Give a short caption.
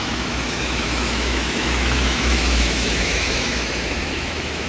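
Heavy rain and rainwater running over a storm-drain grate half-blocked by litter, a steady rushing hiss.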